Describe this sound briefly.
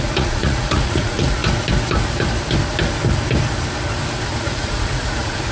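Wooden spatula knocking and scraping against a steel wok while stirring eggs into noodles.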